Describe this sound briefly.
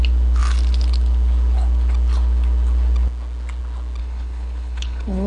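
Close-up chewing and biting of crispy fried vegetable lumpia, with scattered crackly crunches, over a loud steady low hum.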